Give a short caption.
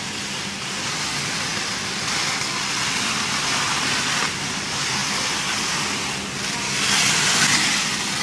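Plastic stretch film being pulled off hand-held rolls and wrapped around machines.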